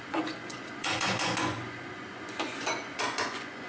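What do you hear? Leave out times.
A metal spoon clinking and tapping on cookware as spices are added to a pot of lentils.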